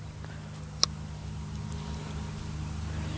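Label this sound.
vehicle engine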